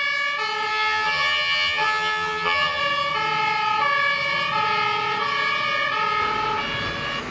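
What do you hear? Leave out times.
Fire engine's German two-tone siren (Martinshorn) alternating evenly between a high and a low note as a MAN TLF 4000 tank pumper drives off on an emergency run.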